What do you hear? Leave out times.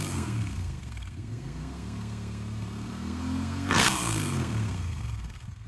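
2021 Yamaha MT-07's 689 cc parallel-twin engine, breathing through an Akrapovič full exhaust system, revved in repeated throttle blips that rise and fall.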